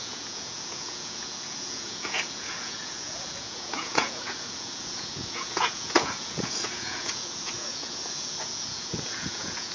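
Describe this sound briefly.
Boxing gloves slapping as punches land in sparring: a dozen or so short sharp hits at irregular intervals, some in quick pairs. Underneath, a steady chorus of crickets.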